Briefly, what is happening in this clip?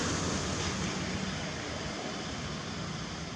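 A passing vehicle.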